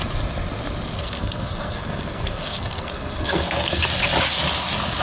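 Food frying in a pot over a wood fire: low fire crackle at first, then a loud sizzle starts about three and a half seconds in.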